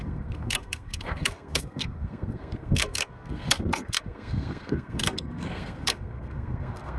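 Irregular metallic clicks and clinks of tie-down hardware being handled on a tow truck's steel diamond-plate bed, over a steady low rumble from the truck.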